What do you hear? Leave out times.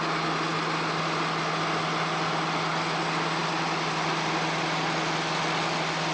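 Heavy diesel farm machinery running steadily: a constant engine hum under a loud, even hiss of machine noise.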